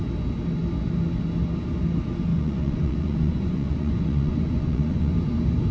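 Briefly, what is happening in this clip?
Airliner cabin noise while taxiing: a steady low rumble of the jet engines and rolling aircraft.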